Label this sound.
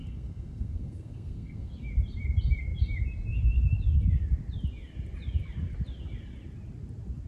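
bird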